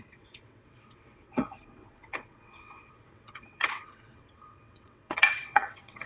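A handful of separate metallic clinks and knocks as a heavy metal manufacturing test jig is handled and swung around on its pivot. The loudest cluster comes near the end.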